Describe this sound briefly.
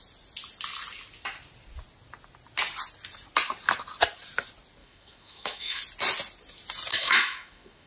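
Slime being squeezed and stretched by hand, giving short bursts of crackling and sharp pops separated by brief silences.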